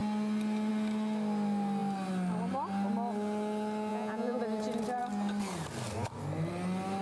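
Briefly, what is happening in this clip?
Electric juicer running on its high-speed setting, a loud steady motor whine.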